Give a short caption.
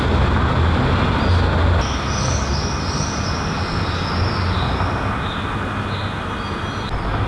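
Outdoor ambience of a steady low rumble with small birds chirping.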